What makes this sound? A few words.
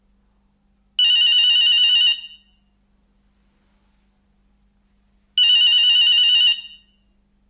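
telephone ring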